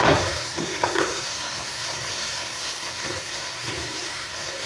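Scrambled egg (egg bhurji) sizzling steadily in a nonstick frying pan while a spatula stirs and scrapes it, being cooked through. There is a loud scrape of the spatula across the pan at the start and another about a second in, then fainter knocks.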